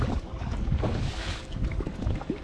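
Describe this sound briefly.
Wind buffeting the microphone on an open bass boat, with water lapping and a faint steady hum underneath.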